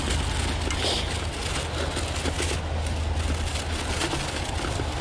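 Bicycle tyres rolling and crunching over thin snow and dry leaves on a rough trail, with scattered clicks and rattles and a steady low rumble of wind on the microphone.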